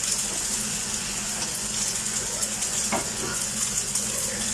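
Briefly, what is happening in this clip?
Cooked rice sizzling and crackling in a hot nonstick frying pan as its bottom crisps into scorched rice. A wooden spatula gives a few light knocks against the pan.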